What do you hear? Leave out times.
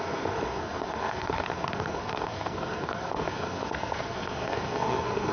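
Homemade Kelvin water dropper running.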